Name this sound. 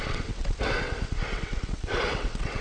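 breathing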